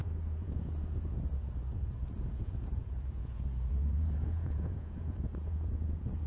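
Car engine running at low revs while the car rolls slowly, heard from a camera mounted outside on the front wing: a steady low rumble. A louder, fuller stretch of engine sound cuts off abruptly under half a second in.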